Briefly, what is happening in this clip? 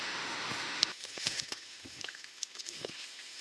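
Road and wind noise inside a moving car, a loud steady rush with a few knocks.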